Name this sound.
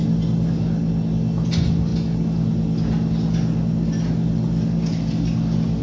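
hum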